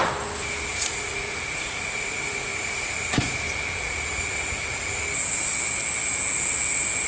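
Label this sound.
stone on wood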